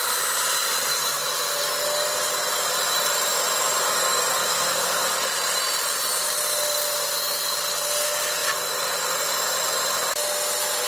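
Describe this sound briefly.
Band saw running and cutting through thick stacked pallet boards: a steady motor whine with the hiss of the blade in the wood.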